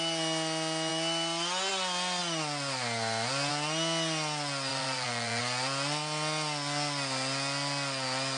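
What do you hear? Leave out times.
Chainsaw running hard while cutting through a myoporum log. Its engine note sags as the chain bites into the wood and picks back up, over and over.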